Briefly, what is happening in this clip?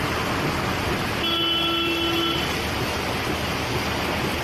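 Heavy rain falling on a wet street, a steady hiss, with cars passing over the wet road.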